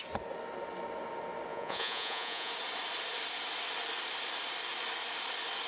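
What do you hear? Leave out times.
Hand-held plasma cutter cutting slots in steel plate.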